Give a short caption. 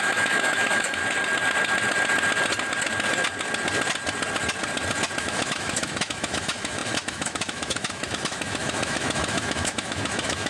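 Antique stationary flywheel gas engines running, a steady chugging of even exhaust beats, with a thin steady high tone alongside.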